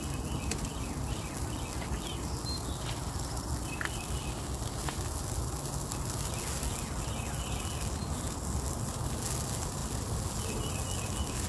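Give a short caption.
Outdoor ambience.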